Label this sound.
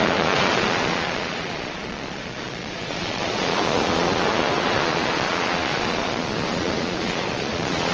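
ocean waves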